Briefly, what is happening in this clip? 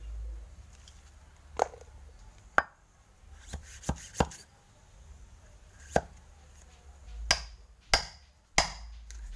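Sharp knocks of a metal ramming rod packing soil hard into a paper rocket-firecracker tube standing on a stone slab. A few scattered knocks come first.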